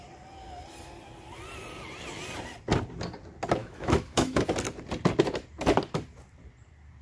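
RC crawler truck's electric motor and gears whining, rising and wavering in pitch as it strains up a root. About two and a half seconds in, a clatter of knocks for about three seconds as the truck flips and tumbles down the slope.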